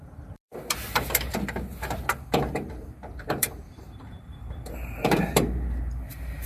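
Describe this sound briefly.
Irregular metallic clicks, clinks and light knocks of a fuel pump bolt and tools being fumbled against the engine block by hand, as the blind rear bolt is worked into place by feel.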